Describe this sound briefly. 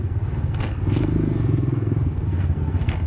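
Motorcycle engine running at low road speed, its firing pulses throbbing steadily.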